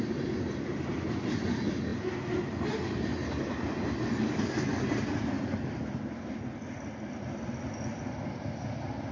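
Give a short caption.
Freight train cars, covered hoppers of a BNSF manifest freight, rolling past at speed close by: a loud, steady rumble and clatter of steel wheels on the rails.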